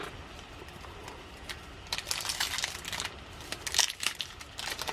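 Foil wrapper of a Leaf Draft football trading card pack crinkling in the hands in short, scattered crackles as it is handled and opened.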